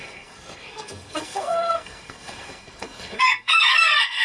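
Chickens in a coop: a softer call about one and a half seconds in, then a rooster crows loudly for about a second near the end.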